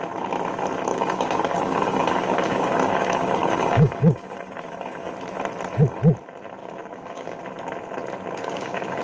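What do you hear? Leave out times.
Steady wet water noise of hair being washed over a bathtub.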